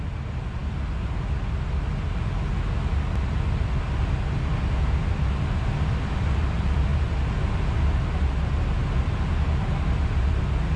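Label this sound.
airliner cockpit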